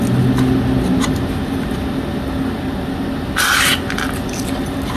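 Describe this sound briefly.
Hands handling a potted orchid cutting, its soil and bark chips: a handful of short rustles and scrapes over a steady low room hum.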